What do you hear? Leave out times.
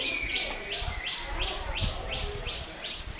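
Sparrows chirping.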